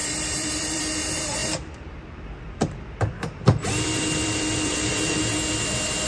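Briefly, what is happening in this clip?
Cordless drill with a 10 mm socket driving bolts down tight: five short runs of steady motor whine, most ending in a brief loud rattle, with small clicks between runs.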